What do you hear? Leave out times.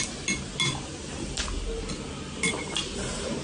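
Chopsticks tapping and clicking irregularly against a plate while picking up noodles, with eating sounds in between.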